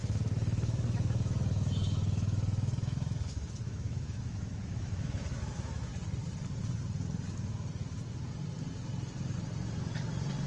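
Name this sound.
rumble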